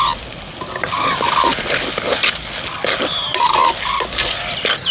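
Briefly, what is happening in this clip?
Birds calling and chirping throughout.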